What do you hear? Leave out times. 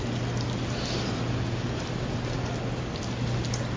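A spatula mixing a thick, wet mashed-potato mixture in a pot: faint soft squelches and scattered light ticks against the pot, over a steady low hum.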